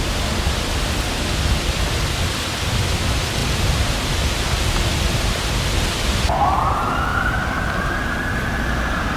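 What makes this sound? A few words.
siren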